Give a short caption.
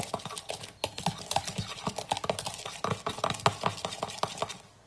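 Vigorous hand mixing in a plastic mixing bowl.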